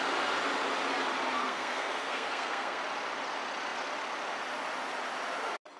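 Gold Coast G:link light-rail tram, a Bombardier Flexity 2, running away from the stop, its steady running noise slowly fading as it recedes. The sound cuts off suddenly near the end.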